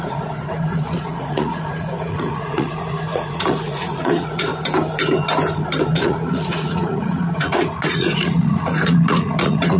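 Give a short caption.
Slotted metal spatula scraping and clicking against a stainless steel frying pan as sliced mushrooms are stirred and sautéed, with the sizzle of frying.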